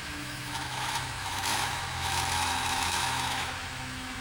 Soundscapes > Urban
On the Battello Boat while Approaching - Biennale Exhibition Venice 2025
On the boat from the train station to the exhibition. The boat is a classic Venice bus boat called "battello". The Battello is approaching to let people go out. Sound recorded while visiting Biennale Exhibition in Venice in 2025 Audio Recorder: Zoom H1essential